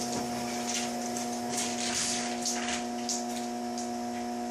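A steady electrical hum of several fixed tones, with a few light clicks and rustles about two to three seconds in. The amplifier's cooling fan, turned down to low voltage, is still spinning but is too slow to be heard.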